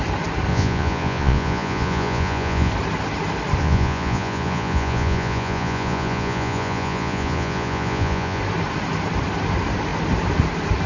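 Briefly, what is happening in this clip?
Steady low rumble with a faint hum and hiss of background noise.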